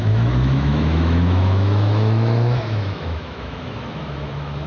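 Classic Škoda car's engine pulling away, its revs climbing steadily for about three seconds, then dropping off as the car goes by; another car's engine runs more quietly after that.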